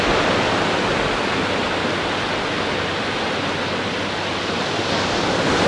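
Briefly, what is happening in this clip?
Sea surf on a beach: waves washing in with a steady rush that swells and eases slowly.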